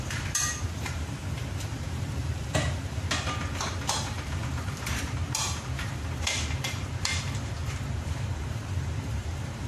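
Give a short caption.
Cookware clinking and knocking as a frying pan of raw shrimp and squid is tipped into a large wok.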